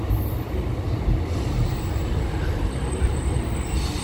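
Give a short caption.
Class 153 diesel multiple unit pulling into the platform: a steady low rumble from its Cummins diesel engine and wheels.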